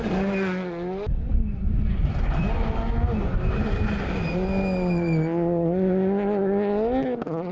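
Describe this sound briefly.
Peugeot 208 R2 rally car's naturally aspirated four-cylinder engine revving hard over several passes, its pitch climbing and dropping again and again through gear changes and lifts. Loose gravel and tyre noise as the car slides through the corners.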